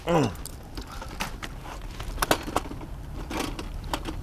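Light metal clicks, knocks and scraping of a manual wheelchair frame, its wheels already removed, as it is handled and lifted. A short falling voice sound comes just after the start.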